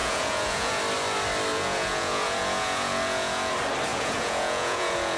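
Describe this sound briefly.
Straight-piped Mercedes C63 AMG (W204) 6.2-litre V8 running hard on a rolling-road dyno, loud and raw, with its pitch wavering up and down as the revs change rather than in one clean sweep.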